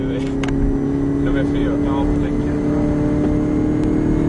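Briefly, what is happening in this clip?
Volkswagen Golf VII GTI's turbocharged 2.0-litre four-cylinder heard from inside the cabin under acceleration, its note rising slowly.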